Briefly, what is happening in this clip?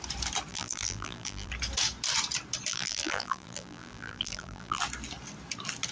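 A person chewing crisp pizza crust close to the microphone.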